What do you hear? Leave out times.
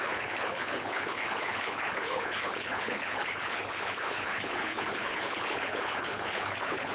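Audience applauding steadily, a dense even clapping that keeps going without letting up.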